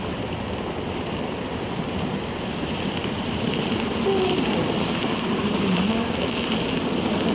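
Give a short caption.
N scale model passenger train running past on its track.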